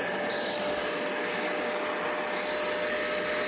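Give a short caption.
Hoover Spotless portable carpet spot cleaner switched on.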